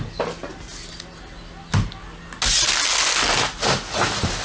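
Empty foil trading-card pack wrappers being scooped up and crumpled, a loud crinkling that starts about two and a half seconds in and lasts over a second. Before it come two dull thumps as the stacks of cards are gathered off the mat.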